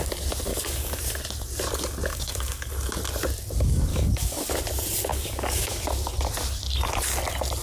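Crinkling of a polythene nursery bag and crunching of soil as a moringa sapling is set into a planting pit and soil is pressed around it, a run of small irregular clicks and rustles. A louder low rumble comes about three and a half seconds in.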